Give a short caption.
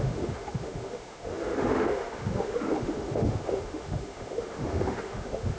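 Water rushing and splashing along the hull of a sailing yacht under way, with wind buffeting the microphone in irregular low rumbles.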